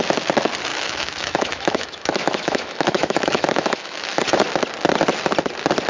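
A 500-gram Cafferata Xplosion X091 fireworks cake firing salvos of bursting shells: a dense rattle of sharp pops and bangs, with brief lulls about two and four seconds in.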